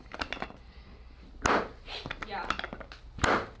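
A few short cracks and thuds during a chiropractic adjustment of the foot and ankle, with faint clicks early on and the two loudest about two seconds apart, the second near the end.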